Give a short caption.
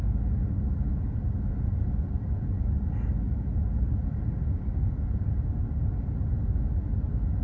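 Container ship underway at sea: a steady low rumble of engine and machinery with a constant droning hum that does not change.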